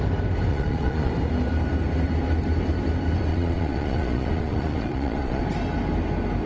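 Diesel locomotive of a long-distance passenger train running steadily at a station, a loud, deep, even drone.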